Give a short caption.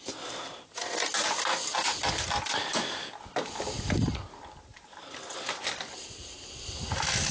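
Irregular clicks and light rattles of small metal parts, bent wire and tools, being handled on a workbench, with a few duller knocks.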